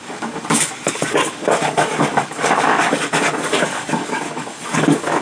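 Cardboard shipping box being opened by hand: rustling and scraping of the flaps with a string of sharp clicks and crackles, starting about half a second in.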